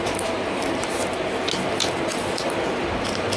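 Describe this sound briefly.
Paper pieces being handled: a paper cutout doll and paper flaps sliding, rustling and tapping against a paper playset.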